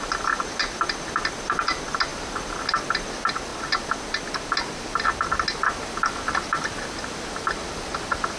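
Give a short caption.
Ratchet wrench clicking in quick runs of small sharp ticks, with short pauses between strokes, as a bolt is unscrewed from an outboard motor's midsection.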